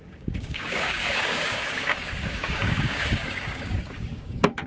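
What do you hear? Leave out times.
Dishes and a pot clinking in a plastic bucket.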